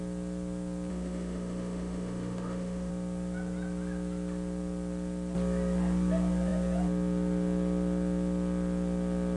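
Steady electrical mains hum with a stack of buzzing overtones, stepping up a little louder about five seconds in, with faint indistinct sounds beneath it in the middle.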